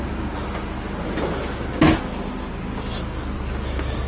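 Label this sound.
knock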